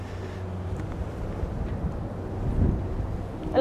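A spade digging a young camellia out of a bark-mulched bed of soil, with a soft low thud about three seconds in as the root ball is worked loose. Under it runs a steady low rumble of wind on the microphone, and a man starts speaking right at the end.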